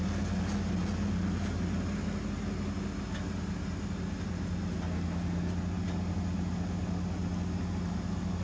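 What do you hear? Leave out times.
Heavy diesel engine running steadily at constant speed, an even low hum with no revving.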